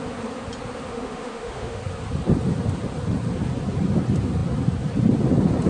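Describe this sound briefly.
Honeybees buzzing steadily around an open hive, a calm colony's hum.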